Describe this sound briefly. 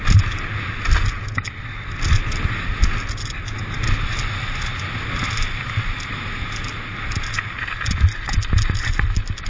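Mountain bike riding fast down a dirt-and-gravel trail: wind rushing over the microphone and tyre rumble, with frequent knocks and rattles over bumps.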